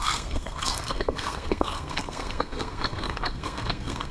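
Close-miked chewing of crispy multigrain-coated fried chicken: a dense run of small crunches and crackles as the breaded crust breaks between the teeth.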